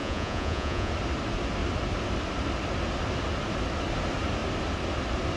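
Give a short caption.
Victoria Falls' water plunging into the gorge: a steady, unbroken rush of noise with a deep low rumble underneath.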